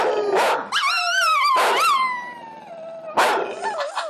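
A jug (pug–Jack Russell terrier cross) howling: long wavering howls that rise and fall in pitch, one sliding down and fading away, then a few short sharp yips and another howl near the end.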